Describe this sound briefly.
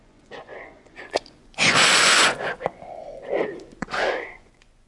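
Animal sounds.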